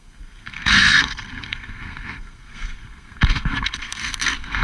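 A short rushing burst about a second in, then a sharp knock and a spell of clicking and rustling right at the microphone as a hand handles fishing gear close to the camera.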